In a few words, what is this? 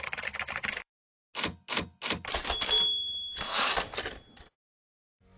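typewriter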